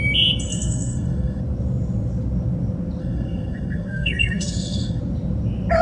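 Small birds give short high chirps a couple of times over steady low background noise; near the end a rooster starts to crow.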